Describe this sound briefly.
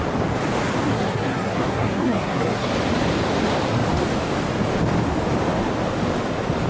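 Whitewater rapids rushing and splashing around an inflatable raft, with wind buffeting the microphone.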